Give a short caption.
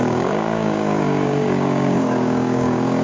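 Monster ATV engine revved hard as its oversized mud tires spin through a deep mud hole.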